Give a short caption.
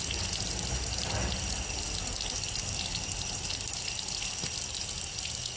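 Water trickling and dripping down a wet stone wall.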